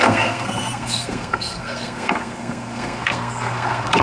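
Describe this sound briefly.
A door opening with a short burst of noise.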